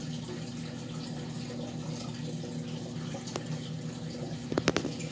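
Steady running and trickling water from a reef aquarium's circulation, with a faint low hum. One light click about two thirds of the way in and a quick cluster of sharper clicks near the end.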